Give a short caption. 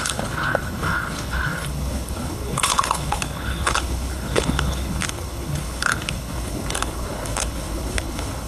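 Raw duck meat being pulled apart by hand and chewed close to the microphone.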